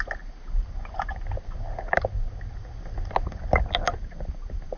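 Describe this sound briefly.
Underwater sound picked up by a GoPro-type action camera in its waterproof housing.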